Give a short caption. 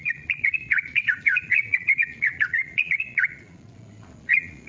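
Yellow-vented bulbul (trucukan) singing in repeated bursts of quick, bubbling, chattering notes.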